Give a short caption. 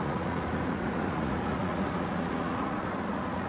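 KiwiRail freight train hauled by EF electric locomotives passing close by, a steady rumble with a few steady tones running through it.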